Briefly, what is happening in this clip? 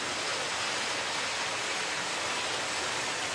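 An OO gauge model train, a Bachmann Class 46 locomotive hauling model parcels vans, running along the track: a steady rolling rush of wheels on rail with a low motor hum.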